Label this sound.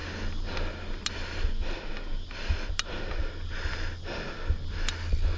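breathing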